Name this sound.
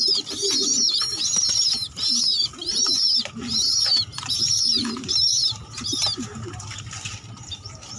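pigeon squab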